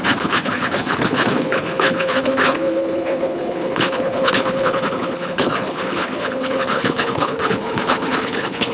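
Oil pastel stick scratching across stretched canvas in short, irregular strokes, with a sharper tap about four seconds in. A faint steady tone sounds underneath.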